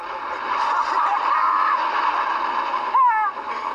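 Men laughing inside a car, over the steady noise of its engine running.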